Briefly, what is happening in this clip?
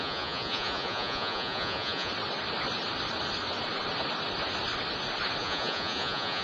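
Steady rushing background noise, even and unbroken.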